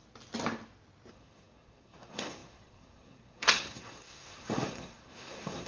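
Utility knife slitting the packing tape on a flat cardboard box and the cardboard being handled and turned over, in several short scraping rustles, with one sharp knock a little before the midpoint.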